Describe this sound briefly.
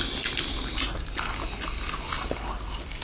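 Two people eating fried chicken close to the microphone: biting and chewing, with many short, sharp mouth clicks scattered throughout.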